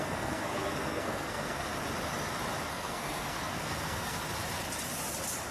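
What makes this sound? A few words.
truck engine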